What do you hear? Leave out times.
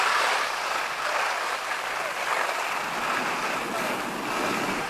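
Wind rushing over the microphone and skis sliding and scraping on packed snow during a downhill run, rising and falling in swells.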